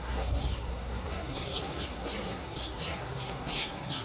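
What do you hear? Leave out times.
Small birds chirping over and over, many short chirps that drop in pitch, over a steady low background rumble.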